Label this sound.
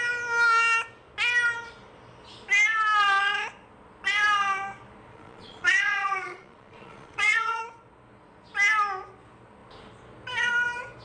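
cat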